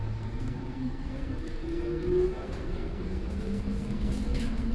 tunneltje station de Vink
station de Vink, aankomst sprinter
trainstation de Vink, arrival stoptrain
Voorschoten, The Netherlands, 8 September 2011, 14:00